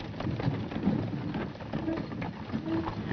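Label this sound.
gorilla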